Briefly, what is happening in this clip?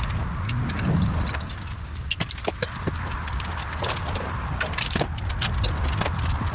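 Hand tools clinking and clicking on a steel mini-bike frame as parts are unbolted.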